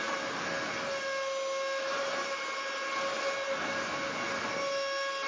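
Suction fan of a miniature anti-gravity wall-climbing RC car running, a steady whine over a rushing hiss, holding the car to the ceiling as it drives upside down.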